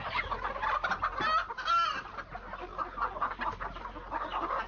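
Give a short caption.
A flock of chickens clucking and calling continuously.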